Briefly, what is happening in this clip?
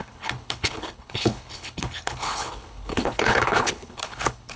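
Folded white cardstock card bases being handled: slid, shuffled and set down, with light taps and paper rustles.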